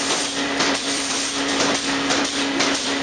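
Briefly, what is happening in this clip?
Water spraying in short bursts from a hose nozzle to wash cows' udders before milking, over a steady hum from the milking-parlor machinery.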